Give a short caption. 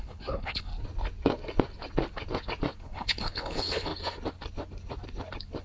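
Close-miked eating of wide flat noodles in a spicy sauce.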